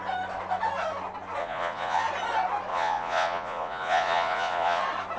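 A large flock of desi chickens, mostly roosters, clucking and calling over one another in a dense, continuous chorus of short calls.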